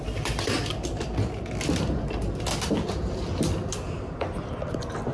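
Irregular clicks, knocks and rattles of a soft-sided wheeled suitcase being handled, its telescopic handle being worked, with the sharpest click about two thirds of a second in.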